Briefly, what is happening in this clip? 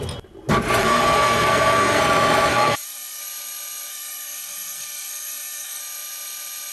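Metal lathe at work on brass rod stock.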